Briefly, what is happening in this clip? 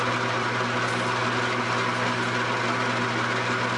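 Electric soil shredder running with a steady motor hum.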